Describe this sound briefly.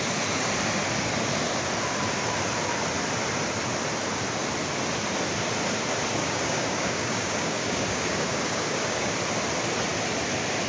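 Waterfall and rocky stream rushing steadily.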